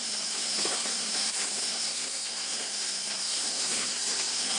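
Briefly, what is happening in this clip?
Glass marbles rolling and clicking against the metal plates, strips and bolt heads of a Meccano marble machine, a continuous rattle of small metallic clicks over the steady running of the machine's mechanism.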